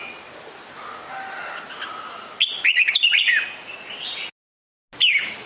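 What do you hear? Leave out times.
Red-whiskered bulbul singing.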